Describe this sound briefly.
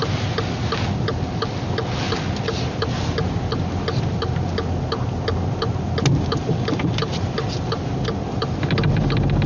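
Steady engine and road noise inside a moving car's cabin.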